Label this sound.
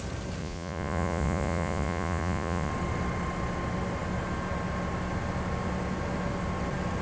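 machine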